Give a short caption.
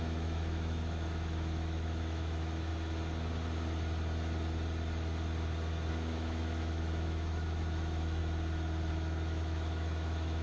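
Cessna 172's piston engine and propeller droning steadily in cruise, heard from inside the cockpit.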